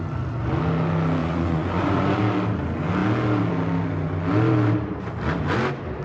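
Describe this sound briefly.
Monster truck's supercharged V8 engine revving hard, its pitch stepping up and down as the throttle is worked.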